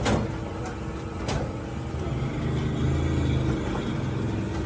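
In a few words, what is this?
background rumble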